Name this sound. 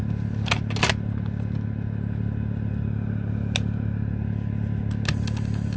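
cassette player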